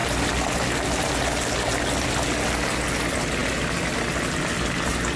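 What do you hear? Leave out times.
Chicken pieces deep-frying in hot oil.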